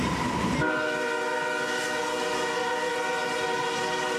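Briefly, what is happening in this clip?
Diesel locomotive's multi-note air horn sounding the grade-crossing pattern, long, long, short, long, as the train runs through the crossing. Between the blasts the locomotives and cars rumble and clatter over the rail joints.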